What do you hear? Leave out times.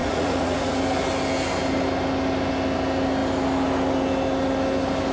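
Chip compression (briquetting) machine running: a steady mechanical hum with a few steady tones held through it.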